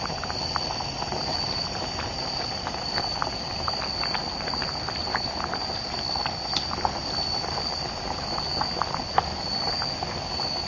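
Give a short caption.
Pot of beef-bone and mushroom soup simmering on a camp stove, with many small bubbling pops and clicks.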